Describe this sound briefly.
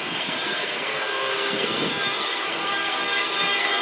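NJ Transit ALP-46-series electric locomotive rolling slowly into the station, a steady running hum with several steady whining tones from its motors and blowers.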